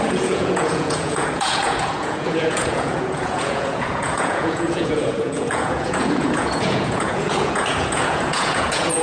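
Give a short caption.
Table tennis rally: the ball clicking sharply off the players' paddles and bouncing on the table, at an irregular rally pace.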